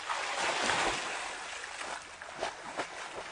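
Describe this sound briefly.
Water splashing as Labrador puppies wade and paddle into a shallow pond.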